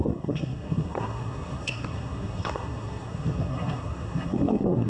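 Tennis ball struck by a racket and bouncing on a hard court: a few sharp pops, the clearest two about a second and a half apart.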